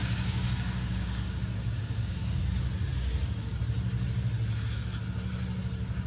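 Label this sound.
diesel locomotive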